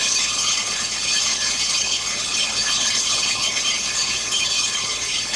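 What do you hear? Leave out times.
Borewell drilling rig running while muddy water blasts up out of the bore casing in a spray and pours onto the ground: a loud, steady hissing rush over a machine drone. The water has been struck at about 220 feet.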